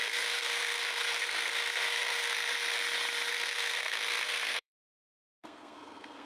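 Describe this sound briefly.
Electric drill with a rotary burr grinding down an aluminium weld on a motorcycle crankcase, tidying the filled oil drain bolt hole.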